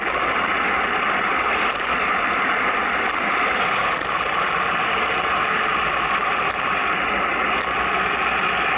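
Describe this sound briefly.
Steady rushing wind and road noise of travel downhill at about 35 to 45 km/h, with a few faint ticks scattered through it.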